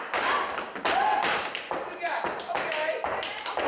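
Step dancers stomping and clapping: sharp strikes of feet and hands in an uneven rhythm, with short shouted calls from the dancers between them.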